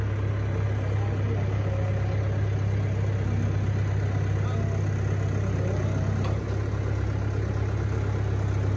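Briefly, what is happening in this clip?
Telehandler's diesel engine running steadily at low speed as the machine creeps forward with a load on its forks.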